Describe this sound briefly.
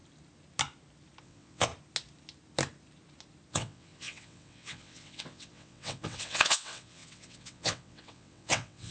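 Hands squeezing, pressing and stretching a thick icy-jelly hybrid slime, making sticky pops and crinkly crackling.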